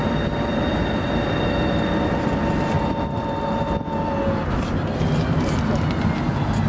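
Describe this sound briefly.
Small electric vehicle driving, heard from inside the cab.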